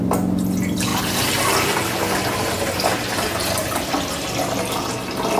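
Water poured from a jug into the Rancilio Silvia espresso machine's water reservoir, a steady pour that tapers off near the end.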